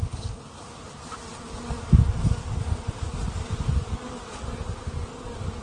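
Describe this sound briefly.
Honeybees buzzing around their hives in a steady low hum.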